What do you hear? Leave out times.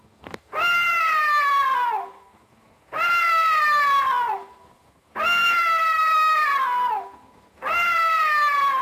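Siamese cat meowing.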